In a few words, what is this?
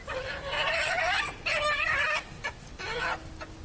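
badger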